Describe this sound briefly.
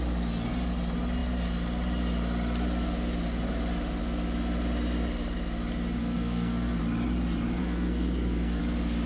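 STIHL MS251 two-stroke chainsaw bucking through a felled log.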